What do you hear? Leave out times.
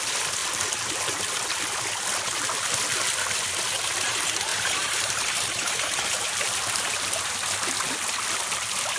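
Water pouring steadily from a spout into a shallow concrete basin, with small irregular splashes from hands slapping the water.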